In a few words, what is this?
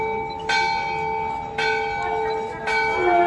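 temple bell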